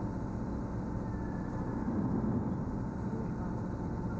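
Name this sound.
boat engine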